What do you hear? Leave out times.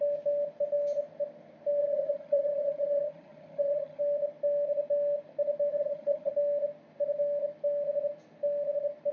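Morse code in CW from a homebrew SDR transceiver: a single tone of about 600 Hz keyed on and off in dots and dashes without a break.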